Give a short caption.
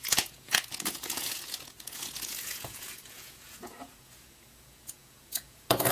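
Cardboard blaster box of trading cards being handled and torn open.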